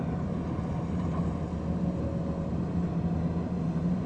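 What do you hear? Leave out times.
Diesel engines of a tracked excavator and a dump truck running steadily as rock is loaded into the truck, with three sharp knocks of rock hitting the truck's steel bed.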